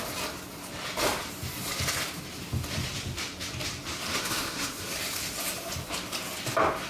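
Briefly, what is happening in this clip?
Handling noise from a steel arming sword being lifted out of its box and held in a cloth.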